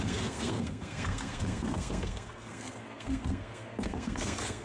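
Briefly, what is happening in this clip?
Cardboard box being opened and unpacked: flaps and cardboard packing inserts rustling and scraping, with frequent knocks and thumps as the contents are handled.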